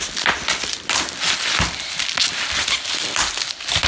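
Bubble wrap popping under children's hands pressed flat on the sheet: scattered sharp pops at uneven intervals, with the plastic crinkling between them.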